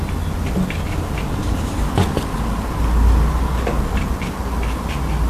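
Wide flat brush dabbing paint onto watercolour paper: faint, scattered light taps and clicks, with one sharper click about two seconds in, over a low room hum.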